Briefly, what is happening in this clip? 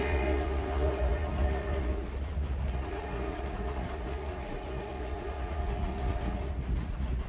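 Diesel locomotive horns sounding as passenger trains pass, over the low rumble of locomotives and rolling cars.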